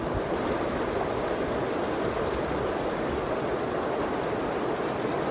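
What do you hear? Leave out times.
Shallow river running steadily over and around rocks: an even rushing of flowing water.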